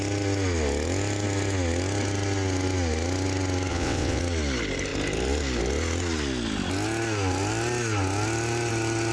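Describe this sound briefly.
Small two-stroke petrol earth auger running at high speed while drilling into very hard, dry soil.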